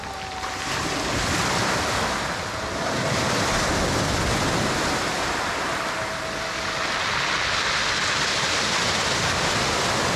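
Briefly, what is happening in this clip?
Small sea waves breaking and washing up over a pebble beach.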